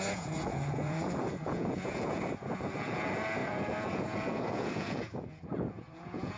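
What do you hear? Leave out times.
Drift car engine revving hard, its pitch climbing and dropping again and again as the throttle is worked through a slide, over the hiss of spinning tyres.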